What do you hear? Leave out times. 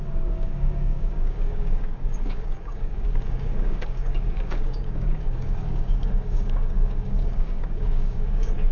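Truck driving, heard from inside the cab: steady engine and road rumble with a wavering whine, and small rattles and clicks from loose things jostling.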